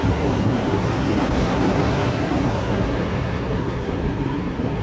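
Ocean surf breaking: a steady rushing wash of waves that swells a little about two seconds in.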